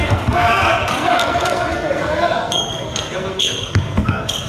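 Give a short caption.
Basketball bouncing on a hardwood gym floor.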